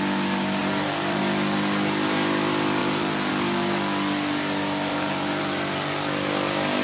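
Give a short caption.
Saito FG-20 single-cylinder four-stroke gasoline engine running at flying speed on a 15x8 propeller, its pitch wavering slightly up and down, over the rushing hiss of the propellers as the hybrid multirotor hovers.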